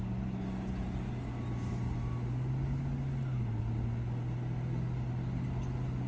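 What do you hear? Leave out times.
Diesel dump truck engines running, their pitch stepping up and down a few times as a truck raises its bed to tip its load of soil.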